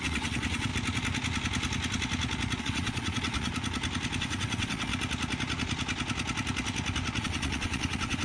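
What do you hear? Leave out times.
Single-cylinder diesel engine of a công nông farm truck running steadily with a fast, even beat.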